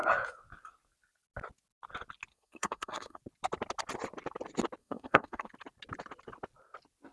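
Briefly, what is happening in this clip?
Close-miked eating sounds: wet, smacking chewing with the mouth, and the sticky squelch of a bare hand mixing rice into gravy, a quick run of small wet clicks.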